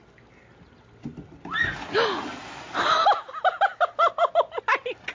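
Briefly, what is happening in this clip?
A shout and a splash into a backyard swimming pool.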